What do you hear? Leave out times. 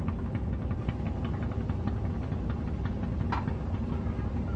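A boat's engine idling steadily with a rapid, even knocking beat.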